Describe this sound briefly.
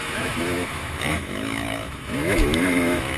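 Motocross bike engine heard from on board, revving up in repeated sweeps and dropping back as the rider shifts and rolls off the throttle over the track, with a steady rush of wind and dirt noise on the microphone.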